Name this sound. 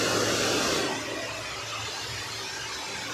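pressure washer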